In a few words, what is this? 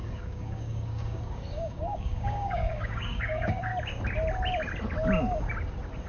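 bird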